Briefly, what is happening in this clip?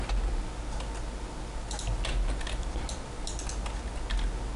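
Irregular clicks of a computer keyboard and mouse as shortcut keys are pressed and the mouse is clicked, over a low steady hum.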